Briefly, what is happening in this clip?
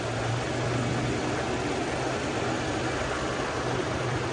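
Toyota 3.0-litre V6 (3VZ-E) of a 1989 pickup idling steadily with an even hum. Its manifold vacuum is very low, which the owner takes as the sign of a vacuum leak.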